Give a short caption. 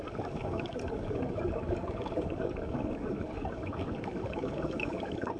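Underwater sound of scuba breathing through a regulator.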